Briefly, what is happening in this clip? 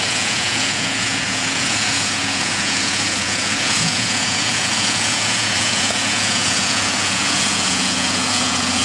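John Deere tractor's diesel engine running under heavy load as it drags a weight-transfer pulling sled.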